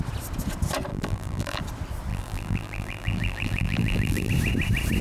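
Two sharp plastic clicks as the mower's yellow oil-fill cap and dipstick are handled, over a low rumble. From about two seconds in, a bird's fast, even trill repeats about eight times a second.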